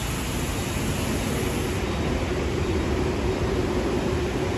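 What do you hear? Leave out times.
Dense city road traffic: a steady, loud rumble of many car and motorbike engines and tyres.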